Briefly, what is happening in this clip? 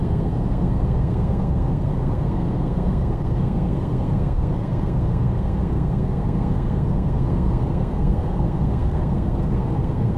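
Inside the cabin of a Mercedes CLA 220 CDI at over 200 km/h: a steady loud roar of wind and road noise over the drone of its 2.1-litre four-cylinder turbodiesel.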